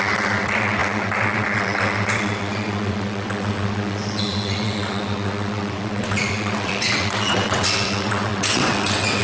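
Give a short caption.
Table tennis rallies: the ball clicks sharply off the bats and the table in quick exchanges, with short pauses between points. A steady low hum runs underneath.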